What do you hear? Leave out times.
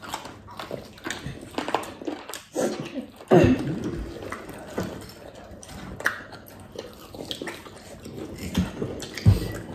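People chewing and biting into crispy breaded fried chicken and grilled ribs: scattered crunches and small clicks.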